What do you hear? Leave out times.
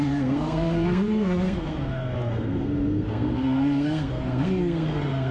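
Off-road dirt bike engine ridden hard, heard from the rider's chest.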